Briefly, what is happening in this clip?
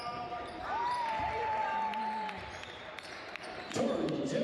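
Basketball being dribbled and bounced on a hardwood gym floor, with high squeaks from sneakers and indistinct shouting from players and the bench, all echoing in the large gym.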